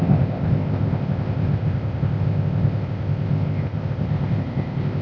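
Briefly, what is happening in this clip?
CAT 950GC wheel loader's diesel engine running steadily while it drives and pushes snow, heard from inside the cab, with a faint whine that wavers in pitch.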